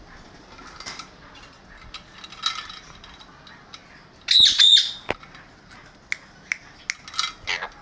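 Alexandrine parakeets making short scattered calls, with one loud, harsh squawk about halfway through.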